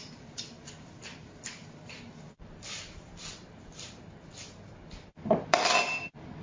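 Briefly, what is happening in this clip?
Chopsticks clicking against a small ceramic bowl while eating, a string of short light clicks.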